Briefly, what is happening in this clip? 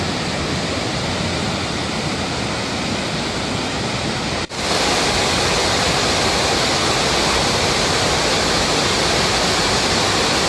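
Floodwater pouring over a weir and spillway, a steady, dense rushing of water.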